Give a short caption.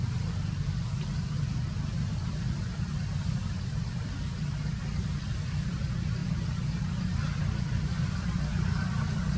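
Steady low engine hum, as of an idling vehicle, under a constant hiss.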